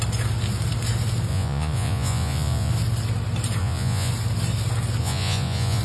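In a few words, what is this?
cleaver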